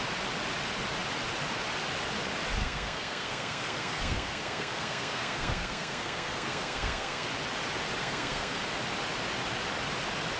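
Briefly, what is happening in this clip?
A waterfall pouring over rock close by: a steady, loud rush of white water.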